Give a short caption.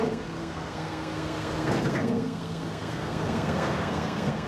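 A motor vehicle's engine running steadily.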